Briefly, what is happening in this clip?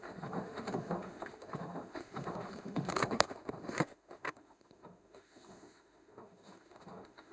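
Water splashing and lapping against the hull of a Hobie Outback kayak under way, driven by its pedal drive, with wind on the microphone.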